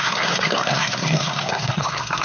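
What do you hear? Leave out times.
Water trickling off a small gold-prospecting sluice into its tub just after the water feed is shut off.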